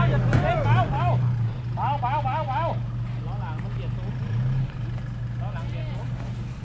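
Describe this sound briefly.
Pickup truck engine running under load as it crawls up a steep dirt gully.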